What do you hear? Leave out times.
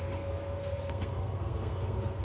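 Bus running, heard from inside the cabin.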